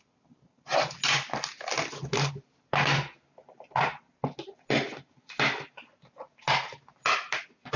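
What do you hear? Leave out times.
Hands unwrapping a hockey card box: packaging crinkling and crumpling, with many sharp clicks and knocks as the card tin and wrappers are handled.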